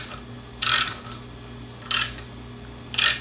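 Hand tap turned in its tap handle, cutting threads in an engine block: four short, sharp rasping clicks about a second apart, one with each turn of the handle. The tap is worn and not cutting as well as a new one would.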